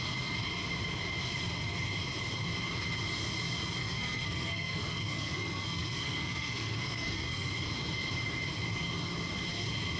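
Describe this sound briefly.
F-16 fighter jet's single engine running at idle on the ground: a steady high whine made of several even tones over a low rumble.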